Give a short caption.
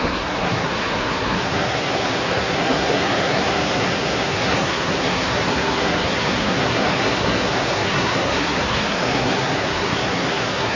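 Water rushing steadily, an even unbroken noise with no separate events.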